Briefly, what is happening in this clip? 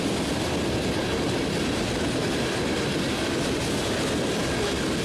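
Freight train of covered hoppers and tank cars rolling past: a steady, loud rumble of steel wheels on rail with the clickety-clack of wheels over rail joints.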